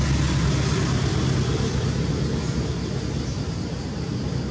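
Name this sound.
background noise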